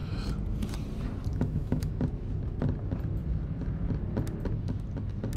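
Scattered light clicks of a computer keyboard and mouse, a few a second, over a low steady room hum.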